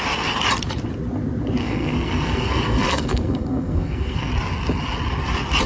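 Fishing kayak on open water: wind on the microphone and a steady low rumble, with a soft scraping swish that comes and goes about every two seconds and a few light clicks.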